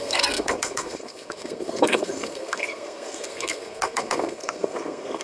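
Sledgehammer striking the wooden frame of a raised garden bed to drive it into the ground: sharp knocks, some in quick clusters of two or three, spaced a few seconds apart.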